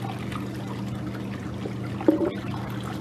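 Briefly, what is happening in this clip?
Hot tub water trickling and lapping, over a steady low hum.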